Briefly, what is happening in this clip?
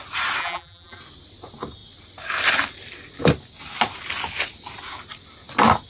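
A cardboard knife box being cut and pried open with a tanto-bladed knife: scattered sharp clicks and snaps, short scrapes of the blade and tearing of the packaging.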